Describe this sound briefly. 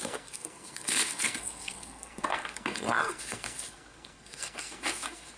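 A cardboard shipping box being opened by hand: a series of short rasping tears and scrapes of cardboard and packing.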